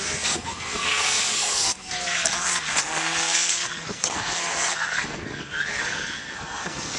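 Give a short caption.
A drift car's engine revving up and down as its tyres squeal and skid through a long slide.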